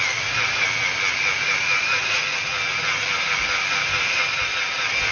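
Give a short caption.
Handheld angle grinder running steadily, its disc grinding down the weld seams on a steel motorcycle muffler, with a high whine over the grinding hiss.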